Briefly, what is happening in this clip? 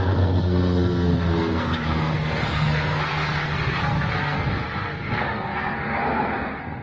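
Canadair water bomber passing low overhead, its propeller engines droning loudly.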